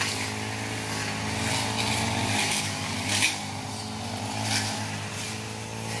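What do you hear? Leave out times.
Backpack brush cutter's engine running and revving up and down again and again as it cuts through grass and undergrowth, with scattered sharp ticks of debris striking.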